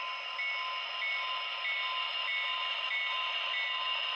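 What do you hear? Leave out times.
Tsunami DCC sound decoder in an HO-scale Athearn Genesis SD60I model diesel locomotive, playing its diesel engine sound through the model's small speaker as it runs. Behind the engine sound a bell-like ding repeats at an even pace throughout.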